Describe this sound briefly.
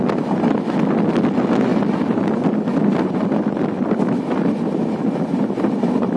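Train running at speed, heard from beside the coach: a steady rush of wind on the microphone mixed with the rumble of the train.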